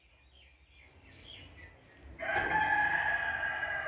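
A rooster crowing once, a long call that starts about two and a half seconds in and is the loudest sound. Faint small-bird chirps come before it.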